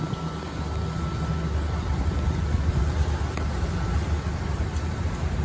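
Ferry M/F Ivar Aasen's engines running with a low, steady rumble as the ship moves slowly alongside the quay, getting a little louder about a second in.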